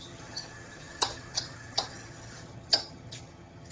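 Metal fork clinking and scraping against a ceramic salad bowl while spearing salad: about seven sharp clicks, spaced unevenly.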